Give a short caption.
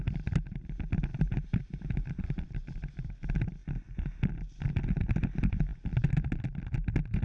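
Wind buffeting a body-worn action camera's microphone while its wearer skis downhill, with skis scraping and chattering over packed snow.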